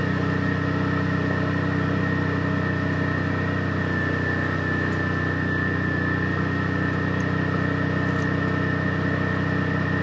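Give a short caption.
Side-by-side UTV engine running at a steady, unchanging pitch.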